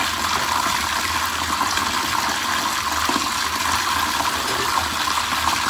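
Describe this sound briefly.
Covered pots boiling on a glass-top electric stove: a steady watery hiss with a low hum underneath.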